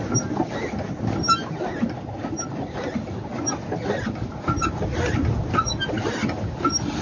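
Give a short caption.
A small boat moving across a lake: water splashing and lapping along the hull, with many irregular light clicks and ticks over a steady low rush.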